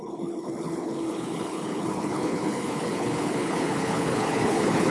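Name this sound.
metro train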